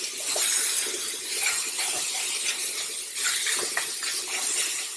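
Silicone spatula stirring chopped strawberries in a hot nonstick frying pan: soft, irregular scrapes and taps over a faint steady hiss.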